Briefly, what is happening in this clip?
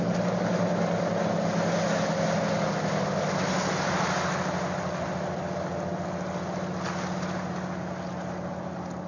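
Bertram 33 flybridge motor yacht running at speed as it passes.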